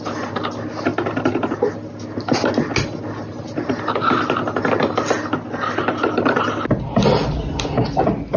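Knives tapping and scraping on a cutting board while shapes are cut out of rolled cookie dough: a faint, irregular run of small clicks and scratches.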